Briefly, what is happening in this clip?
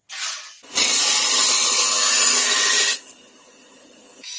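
Scroll saw with a thin blade cutting a marked disc out of thin sheet metal.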